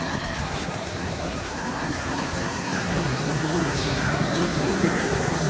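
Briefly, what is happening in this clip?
Heavy diesel engine of a Mercedes-Benz prime mover hauling a loaded low-loader, running over road traffic noise.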